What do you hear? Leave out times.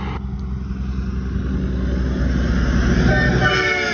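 Semi trucks fitted with air train horns blasting multi-note chords as they pass, about four separate blasts, several dropping in pitch as each truck goes by. Underneath is the diesel drone and tyre rush of the passing trucks, broken by abrupt cuts between clips.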